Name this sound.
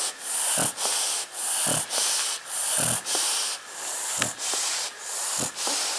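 dog breathing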